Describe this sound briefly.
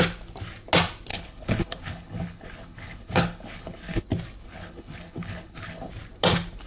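Chopped vegetable salad being stirred in a bowl with a spoon: irregular clicks and knocks of the spoon against the bowl over the wet rustle of the vegetables.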